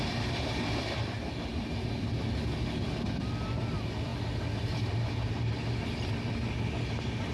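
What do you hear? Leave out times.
Indian Railways LHB passenger coach running fast, heard from an open window: steady rumble of wheels on rail.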